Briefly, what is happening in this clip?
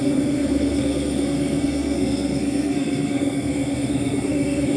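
Steady low drone of a diesel railway locomotive's engine out of view, fading slowly.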